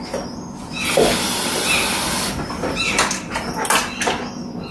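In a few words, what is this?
water tap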